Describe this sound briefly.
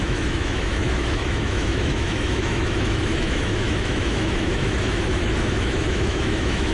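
C-130J Super Hercules heard from inside its cargo hold in flight with the rear ramp open: the four turboprop engines and the air rushing past the ramp blend into one loud, steady roar with no breaks.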